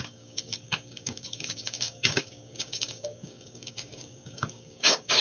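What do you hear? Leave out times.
Cooked crab being pulled apart and picked by hand, with irregular cracks and crackles of shell and wet bites of crab meat.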